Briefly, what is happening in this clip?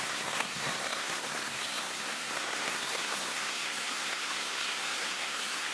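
Heavy rain falling steadily on a tent, an even, unbroken wash of drops.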